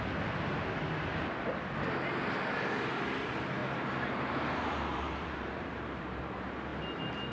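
Road traffic: cars running along a street as a steady mix of engine and tyre noise. A thin, steady high tone comes in near the end.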